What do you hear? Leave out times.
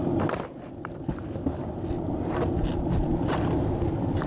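Skateboard wheels rolling over concrete, broken by a dozen or so sharp clacks of the board popping and landing tricks.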